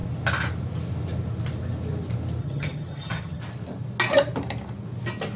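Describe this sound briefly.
A metal spoon stirring in a metal cooking pot, knocking and scraping against its sides with about a dozen sharp clinks at irregular intervals. A steady low hum runs underneath.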